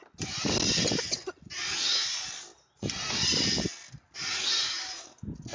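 A playground swing in motion, heard with the phone riding on it: a rough rushing, rubbing noise that swells and fades five times, about once a second, with each pass of the swing.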